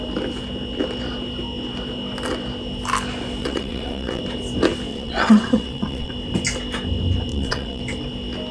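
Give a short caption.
A person biting into and chewing avocado toast on rye bread: faint, soft crunching and wet mouth sounds.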